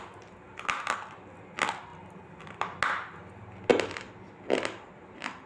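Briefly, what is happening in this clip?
Crunching of ice being bitten and chewed close to the microphone.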